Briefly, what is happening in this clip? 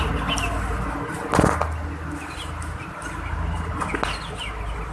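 Scattered short bird chirps and clucks in the background.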